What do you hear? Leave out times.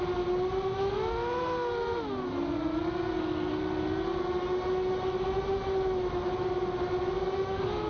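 Walkera F210 racing quadcopter's brushless motors and propellers whining, recorded on board. The pitch rises and dips with throttle and splits into two close tones now and then during manoeuvres.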